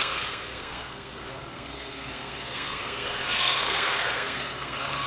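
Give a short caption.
Electric whine of a 2S brushless RC truck motor as the truck accelerates and eases off.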